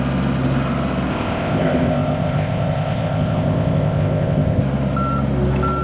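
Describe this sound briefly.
John Deere 60G compact excavator's diesel engine running.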